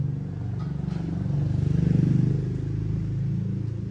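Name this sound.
engine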